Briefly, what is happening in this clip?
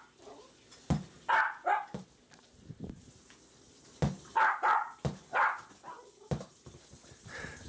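Jack Russell Terrier puppies barking excitedly over a ball, in quick runs of short barks with brief pauses between runs. Sharp taps sound between the barks.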